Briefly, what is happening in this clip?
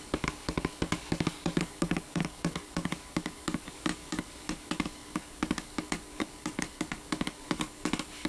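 Fingernails tapping fast on a spray bottle, a dense run of light quick taps.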